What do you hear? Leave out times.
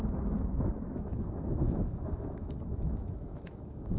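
Thunder rolling.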